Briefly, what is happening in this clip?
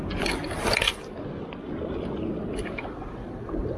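River current trickling and rippling steadily.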